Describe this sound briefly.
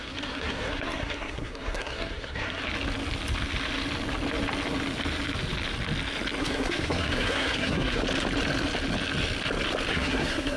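Kellys Gate 70 mountain bike riding down rocky singletrack: tyres rolling over gravel and loose stones, with frequent clattering knocks and rattles from the bike as it hits rocks.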